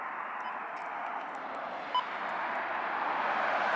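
Steady road-traffic noise from passing cars, swelling toward the end, with one brief high-pitched blip about two seconds in.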